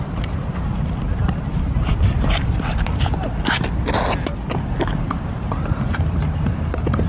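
Tennis ball being served and rallied on an outdoor hard court: sharp pops of racket strikes and ball bounces, spaced irregularly about a second apart, the loudest about three and a half seconds in. Under them runs a steady low rumble.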